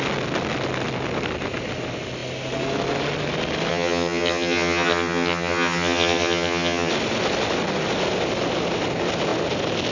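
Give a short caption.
Honda CBR954RR's inline-four engine running hard on track, its note rising and falling faintly under a heavy rush of wind on the microphone.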